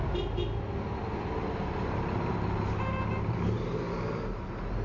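Diesel coach engine running close by amid street traffic, a steady low hum, with brief high-pitched sounds about half a second in and again around three seconds in.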